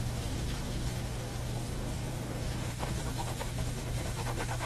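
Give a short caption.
Pencil scratching and shading on paper, in strokes that come and go, over a steady low hum.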